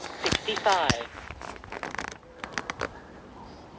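Scattered sharp mechanical clicks and clacks from a PCP air rifle's action being handled, spread over the first three seconds, with a few words spoken early on.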